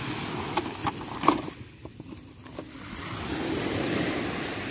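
Ocean surf washing on a beach, with wind on the microphone; the wash swells and fades about four seconds in. A few sharp clicks about a second in.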